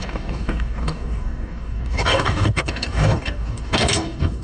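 Scattered metal clicks and knocks from hand work on a fifth-wheel RV landing gear jack, as its leg is adjusted, over a low steady hum.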